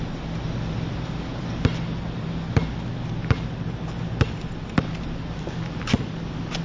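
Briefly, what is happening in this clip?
Basketball dribbled on an asphalt court.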